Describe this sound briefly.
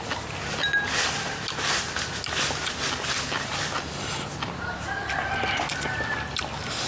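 Close-up eating sounds: chewing and crunching on fish and fresh spring onion.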